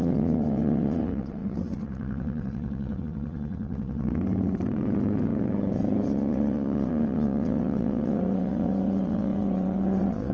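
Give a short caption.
ATV engine running under load as it tows a disc harrow through soil, its revs rising and falling again and again, with several brief drops in pitch.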